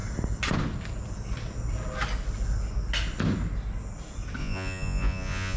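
Two heavy thuds, about two and a half seconds apart, as freshly plucked coconuts drop from the palm and hit the ground.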